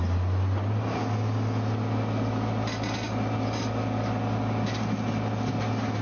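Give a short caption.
Excavator's diesel engine working under hydraulic load, its note shifting down and up a few times, with scattered sharp knocks of the steel attachment against the stone block.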